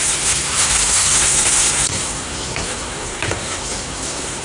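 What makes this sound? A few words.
salad mixing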